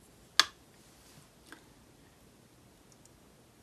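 One sharp click about half a second in, then a faint tap about a second later, over near silence.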